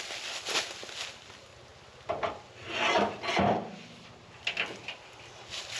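Irregular scraping and rubbing strokes with a few sharp knocks, the loudest strokes about two and a half to three and a half seconds in.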